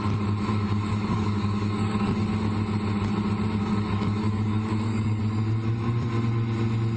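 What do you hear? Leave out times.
Quadcopter's electric motors and propellers buzzing steadily, heard close up from the camera mounted on the craft.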